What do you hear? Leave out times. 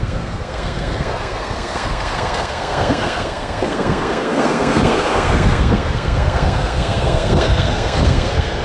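Sea waves washing and breaking against the boulders of a rock breakwater, with wind buffeting the microphone.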